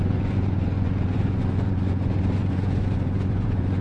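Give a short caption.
Harley-Davidson Street Glide's V-twin engine running steadily at highway cruising speed, under a constant rush of wind and road noise.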